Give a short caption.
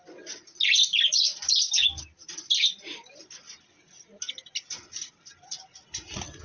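A flock of budgerigars chattering in an aviary.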